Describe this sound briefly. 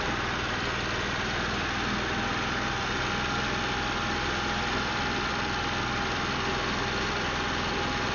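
Onan Marquis Gold 5500 RV generator running steadily after a fresh start, left to warm up so the oil circulates before an oil change.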